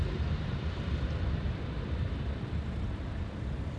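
Low, steady rumble of a Lockheed C-5 Galaxy's four turbofan engines, fading slowly as the departing transport climbs away.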